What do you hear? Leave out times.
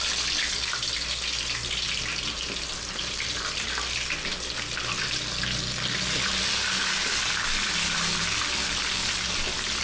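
Flour-coated chicken pieces shallow-frying in hot oil in a wok on medium heat.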